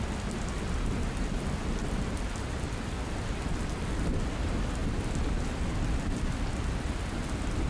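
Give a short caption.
Thunderstorm.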